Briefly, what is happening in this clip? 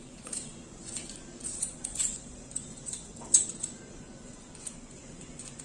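Scattered faint clicks and light metallic rattles of small scope-mount parts being handled.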